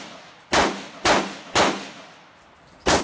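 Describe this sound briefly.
Eight gunshots fired one at a time at an uneven pace, each with a short ringing tail, as the shooter empties the last rounds in the magazine.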